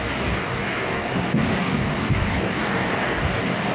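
Steady wind noise on the microphone, with a few low thumps, the loudest about one and a half seconds in.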